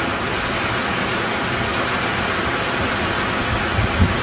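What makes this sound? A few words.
hiss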